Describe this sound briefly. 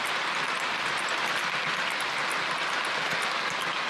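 Model-railway intermodal freight trains running on metal track: a steady rolling hiss with a fast patter of small clicks from the wheels over rail joints and points.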